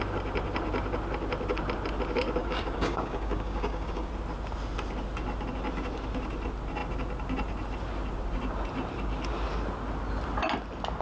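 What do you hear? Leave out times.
Hand tools worked on the steel face of a small anvil clamped in a bench vise.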